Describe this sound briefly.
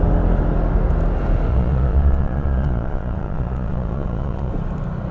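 Motorcycle being ridden.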